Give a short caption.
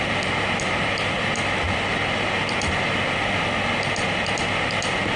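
Light, irregular clicks of a computer mouse, some in quick pairs, over a steady faint hiss and low hum.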